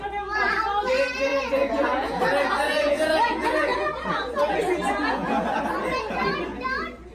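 Excited chatter of a group of children and adults talking and calling out over one another in a room, with children's voices prominent.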